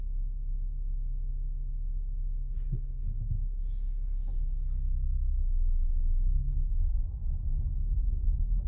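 Car driving slowly, a steady low rumble of engine and road noise heard inside the car, getting louder and rougher about five seconds in. A short hiss cuts in about three and a half seconds in.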